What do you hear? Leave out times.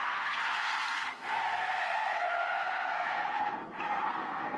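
A car's tyres squealing loudly as it drifts at speed, with engine noise underneath.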